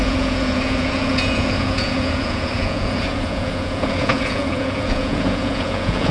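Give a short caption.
Diesel engine of a Hyundai R215L Smart Plus crawler excavator running steadily under hydraulic load as it digs and loads rock, its pitch wavering briefly now and then. A few short knocks come through.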